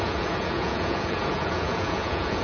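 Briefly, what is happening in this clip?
Steady rush of stream water tumbling over rocks in a small cascade.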